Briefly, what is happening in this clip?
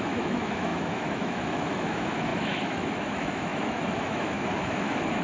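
Twin waterfall plunging into a rock pool: a steady rush of falling water.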